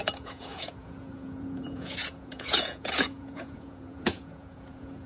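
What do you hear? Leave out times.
Metal canning lids clinking onto glass jam jars and screw bands being twisted onto the jar threads.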